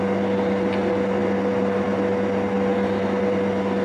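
Steady electrical hum, a few low constant tones over a faint hiss, unchanging throughout: room tone.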